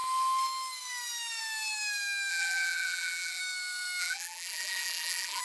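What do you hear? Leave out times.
Table-mounted router running at speed with a high whine, its pitch sagging again and again as the flush-trim bit cuts the melamine-faced chipboard along the template.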